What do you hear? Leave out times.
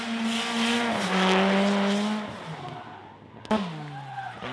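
Drift cars' engines held at high revs and swooping up and down under throttle, with tyres squealing and skidding.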